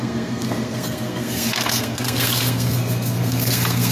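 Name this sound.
machine hum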